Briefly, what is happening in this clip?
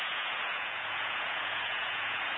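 Steady, even hiss of background noise from the nest camera's outdoor microphone, with no distinct bird calls.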